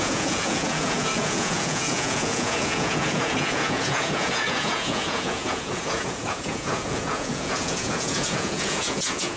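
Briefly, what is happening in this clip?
Steam locomotive No. 734, a 2-8-0, approaching and passing with a steady hiss of steam.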